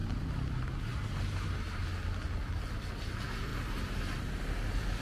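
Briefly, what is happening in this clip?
Car tyres hissing on a wet road as vehicles pass.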